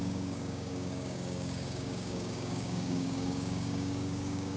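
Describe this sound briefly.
Gasoline walk-behind push mower running steadily while cutting grass, its engine note wavering slightly.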